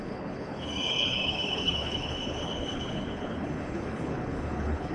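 Moscow Metro train's wheels squealing on the rails, a high-pitched squeal that sets in about a second in and dies away past the middle, over the steady low rumble of the train.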